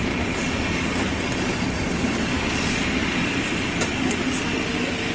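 Wright StreetLite bus (WS113) engine running under way, heard inside the saloon as a steady rumble with a loud clickety-clack that the uploader puts down to the engine's connecting rods knocking. A faint steady whine joins near the end.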